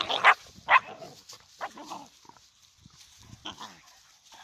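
Two dogs, an adult and a puppy, play-fighting and growling in rough, short bursts. The loudest growls come in the first second, with quieter grumbles about 2 and 3.5 seconds in.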